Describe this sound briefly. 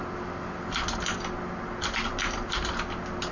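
Typing on a computer keyboard: quick runs of keystroke clicks in a few short bursts, with brief pauses between them.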